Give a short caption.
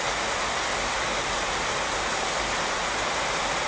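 Heavy rain falling on a wet asphalt street, pavement and grass: a dense, even hiss that grows slowly louder.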